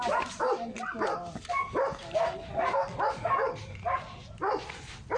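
Dogs barking over and over, about two to three barks a second.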